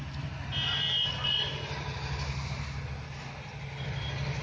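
Outdoor background: a steady low rumble, with a short burst of high chirping about a second in.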